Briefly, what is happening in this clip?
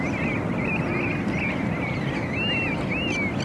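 A feeding flock of seabirds calling over and over in short, arched cries, over a steady wash of sea and wind.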